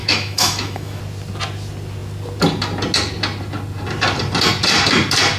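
Light metallic clicks and clinks of 5/16-18 bolts, washers and nuts being handled and fitted to a metal mounting bracket, coming in three irregular clusters.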